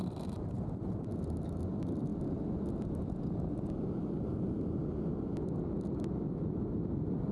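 Steady road and engine rumble of a car driving, heard from inside the cabin.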